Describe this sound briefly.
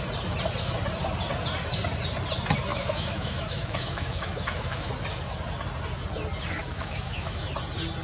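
Forest insects calling.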